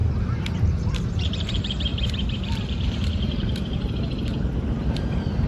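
Birds calling outdoors: a few short chirps near the start, then a rapid high trill lasting about three seconds, over a steady low rumble.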